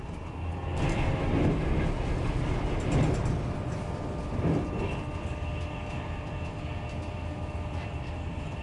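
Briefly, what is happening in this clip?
Steady running rumble and rail noise heard inside a Mark 4 coach of an InterCity 225 train travelling at speed.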